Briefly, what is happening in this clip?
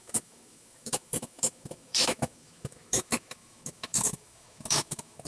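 Cat lapping water from a bathtub faucet spout.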